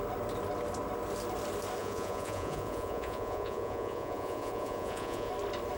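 Steady drone of several held tones that runs unchanged, with faint scattered clicks and rustles over it.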